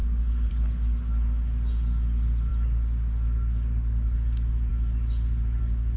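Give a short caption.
Steady low rumble and hum, like a machine or motor running, with no sudden sounds.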